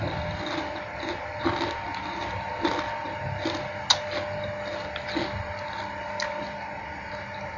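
Close-miked chewing of a mouthful of vegetables: soft, moist crunching at about three chews a second, with one sharp click about halfway through. A faint steady hum sits underneath.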